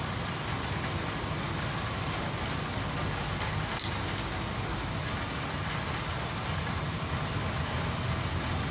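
One sharp click about three and a half seconds in, from the steel tube and piston rod of a PCP hand pump being handled during repair, over a steady low background hum.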